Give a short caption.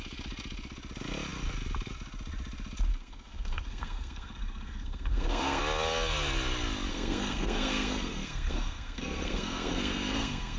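Dirt bike engine ridden hard along a rough trail, its pitch rising and falling again and again as the throttle opens and closes and it shifts gears, with the chassis rattling and knocking over the bumps.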